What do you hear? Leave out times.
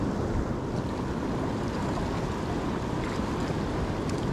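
Surf washing on a sandy beach, mixed with wind buffeting the microphone: a steady rush without a break.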